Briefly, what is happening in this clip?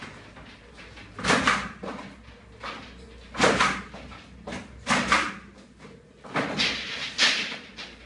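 PEX underfloor-heating pipe being unrolled from its coil and pressed down onto foil-faced insulation.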